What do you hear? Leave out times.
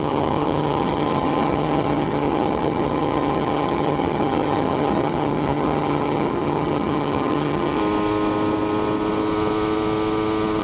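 Small motorcycle engine running under way, close up from the rider's seat, with a steady buzzing note.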